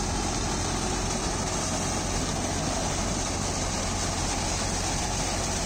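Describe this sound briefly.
John Deere 5075E tractor's 2.9-litre common-rail diesel engine running steadily under PTO load, with the PTO-driven Shaktiman Tusker rotary tiller churning soil and chopping banana stalks.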